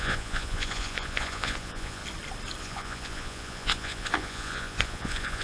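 A hooked fish splashing at the water's surface, then a scatter of small splashes and sharp clicks over a low steady rumble.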